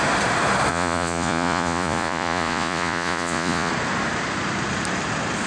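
Road traffic noise on a city street, swelling as a vehicle passes close about a second in, then settling to a steady background rush.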